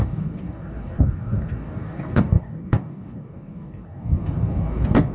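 Aerial fireworks shells bursting: about seven sharp, separate bangs, some in close pairs, over a low rumble.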